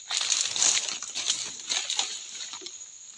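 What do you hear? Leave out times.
Rustling and crackling of dry grass, stems and leaves as a person pushes through dense undergrowth on foot, in irregular bursts.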